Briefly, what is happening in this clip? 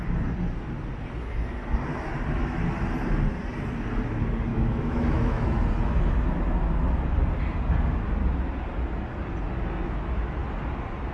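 Rumble of passing vehicles and general street noise.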